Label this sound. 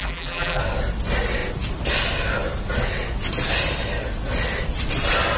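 breathing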